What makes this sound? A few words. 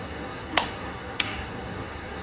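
snooker balls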